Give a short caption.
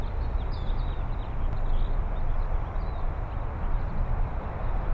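Outdoor park ambience.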